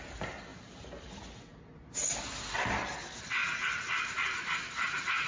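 SunFounder PiDog robot dog playing dog sounds through its small onboard speaker as it wakes up: breathy huffs at the start and about two seconds in, then quick rhythmic panting at about five breaths a second.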